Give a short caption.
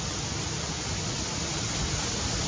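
Steady, even outdoor rushing hiss with no distinct events in it.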